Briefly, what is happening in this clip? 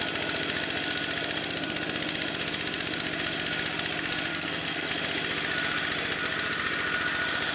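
Kubota RT120 single-cylinder diesel engine of a two-wheel power tiller running steadily at working speed, under load as it hauls a trailer of rice sacks through deep mud.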